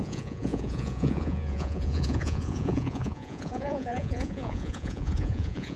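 Plastic wheels of a rolling cooler rattling and rumbling over cobblestones, a dense low rumble full of small clacks, which drops off about three seconds in as the cooler reaches smooth concrete. Faint voices follow.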